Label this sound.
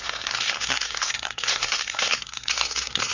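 plastic packaging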